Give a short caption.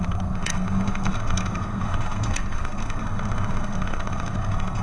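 Caterpillar D10T bulldozer's V12 diesel engine running, heard from on board the machine.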